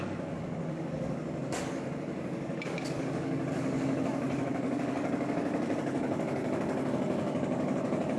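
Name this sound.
peanut splitting machine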